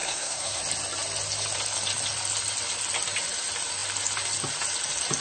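Cornmeal-coated courgette slices frying in the hot oil of an electric deep fryer: a steady sizzling hiss with a few faint ticks.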